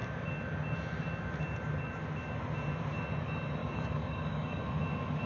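Approaching CSX freight train, led by a GE ES40DC diesel-electric locomotive, rumbling steadily and growing slightly louder as it nears. A thin high tone pulses on and off evenly throughout.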